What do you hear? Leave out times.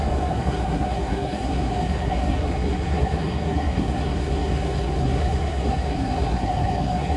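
Class 201 diesel locomotive's two-stroke V12 diesel engine running with a steady rumble and whine.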